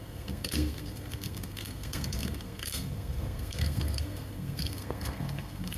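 Small plastic clicks and taps of a Transformers toy (Nightcruz) being handled and its parts moved into place, with two sharper clicks about a second in and about three seconds in.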